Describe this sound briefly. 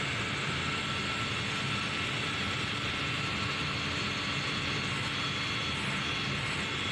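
Loud, steady rush and whine of aircraft machinery at a Boeing 777, with several high steady tones and no change in level throughout.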